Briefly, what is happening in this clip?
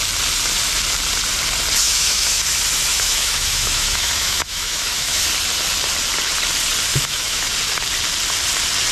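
Masala-coated Indian mackerel (ayala) sizzling steadily on a hot flat iron griddle.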